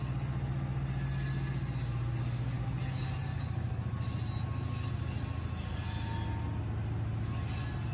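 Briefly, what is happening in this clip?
CSX freight diesel locomotives working under throttle: a loud, steady, deep engine drone with turbocharger sound, its pitch drifting slightly. Faint wheel squeal from the rolling train rides over it.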